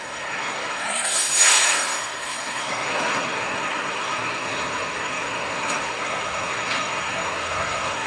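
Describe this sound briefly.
Refuse truck running at low speed.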